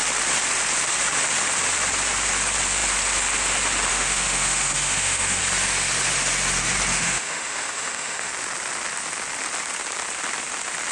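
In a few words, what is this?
rain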